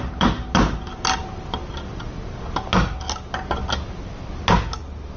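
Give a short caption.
Sharp metallic knocks and clinks of hand tools struck and prying against a cut-open Master Lock padlock body held in a steel bench vise, driving its lock cylinder out.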